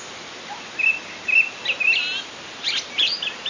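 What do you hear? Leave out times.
A flock of house sparrows chirping: short chirps, often in quick runs of several, coming in bunches with brief pauses.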